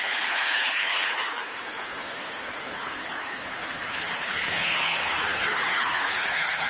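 Road traffic passing close by: the steady tyre and engine noise of cars and heavy vehicles, swelling and easing as they go past. A low engine hum joins about three and a half seconds in.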